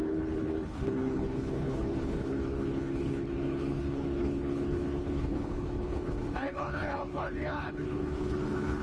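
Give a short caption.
Honda 160 cc single-cylinder motorcycle engine running under way.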